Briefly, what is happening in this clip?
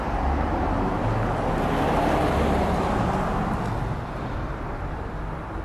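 Road traffic, cars passing on the street beyond the tracks.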